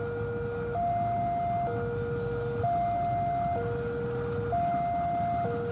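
Level-crossing warning alarm sounding a steady two-tone high–low cycle, each tone lasting about a second, over the low rumble of a diesel locomotive moving slowly past.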